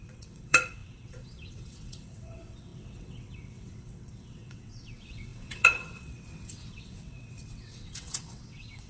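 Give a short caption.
Sharp metallic clinks of kitchen utensils knocking against a metal baking tray and wire rack while marinade is spooned onto chicken. Each clink rings briefly.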